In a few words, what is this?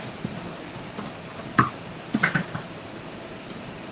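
keyboard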